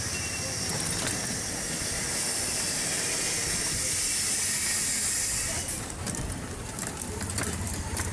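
Busy street traffic heard from a moving vehicle: a steady rush of noise that swells into a loud hiss for about three seconds midway, then eases. Scattered clicks and rattles run through it, and a low engine hum comes in near the end.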